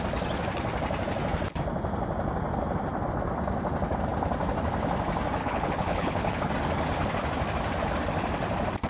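Steady outdoor rumbling noise with a constant high-pitched insect drone above it, broken by two brief dropouts: one about one and a half seconds in and one near the end.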